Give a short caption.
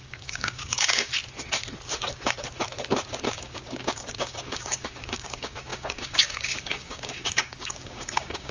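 Close-up crunching and chewing of hard-shell tacos, the crisp shells cracking between the teeth in many quick, irregular crunches, over a low steady hum.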